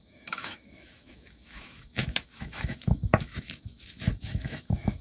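Garlic and chillies being crushed on a flat Nepali grinding stone (silauto) with a round hand stone (lohoro). It gives irregular knocks and crunches from about one and a half seconds in, after one short click near the start.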